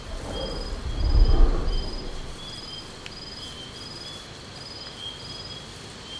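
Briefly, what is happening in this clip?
Fantasy forest ambience.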